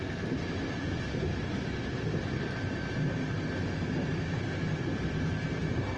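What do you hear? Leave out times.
Train running along the line, heard from its front end: a steady rumble of wheels on rail with a constant high whine and a few light knocks.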